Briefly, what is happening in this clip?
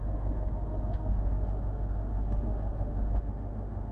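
Colas Rail Class 43 HST power car's diesel engine idling while the train stands at the platform: a steady low hum that swells and eases a little.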